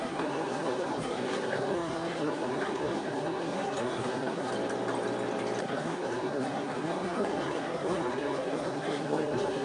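Steady hum of a running machine with a rushing, water-like noise.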